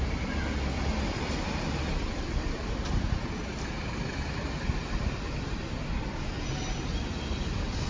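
Steady low rumbling outdoor background noise, with no distinct events.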